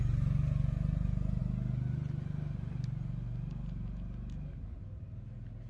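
A motor vehicle's engine drone, loudest at first and fading steadily away. A few faint sharp clicks come over it from about halfway through, the crunch of a cat chewing dry kibble.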